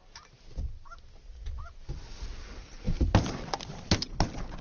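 Geese honking, four short calls in the first two seconds, then from about three seconds in a rapid volley of shotgun blasts, several shots in quick succession.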